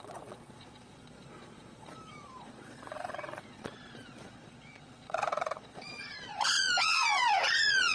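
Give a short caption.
Sarus cranes calling: groups of loud, overlapping trumpeting calls from several birds, each call rising and falling. A few faint calls come first.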